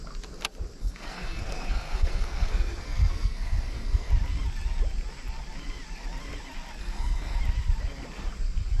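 A cast with a baitcasting reel: the spool spins out in a short falling whine, a sharp click comes under half a second in as the reel is engaged, then a steady faint whir as the reel is cranked to retrieve the lure. Wind buffets the microphone in gusty low rumbles.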